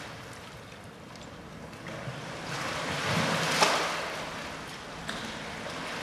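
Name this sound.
water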